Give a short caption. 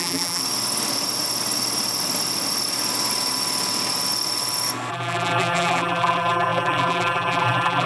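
Milling machine running a homemade ball-form cutter that plunges a hemispherical mold cavity into an aluminum block: a steady motor hum under a high, even cutting whine.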